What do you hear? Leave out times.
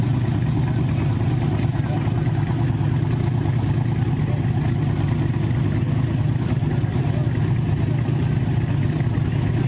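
Drag race cars' engines idling in a loud, steady drone.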